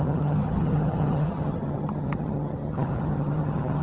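Vehicle engine and road noise heard from inside the cabin while driving and turning, a steady low rumble with a faint hum, and a couple of faint ticks about two seconds in.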